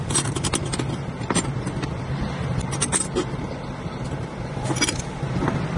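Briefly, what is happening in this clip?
Flat cut steel plates and bars clinking against each other and tapping down on a wooden worktop as they are handled and laid out, a dozen or so sharp clinks.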